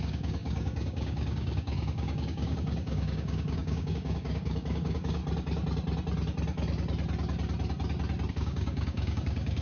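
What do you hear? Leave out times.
Harley-Davidson Sportster 883 Iron's air-cooled 883cc Evolution V-twin idling steadily through an aftermarket Vance & Hines exhaust, on a stage 1 tune.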